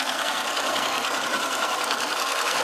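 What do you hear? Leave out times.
A 1930s Le Roi 3 HP power unit engine running steadily, belt-driving an antique flat-belt centrifugal pump, with water gushing from the pump's discharge hose into a stock tank.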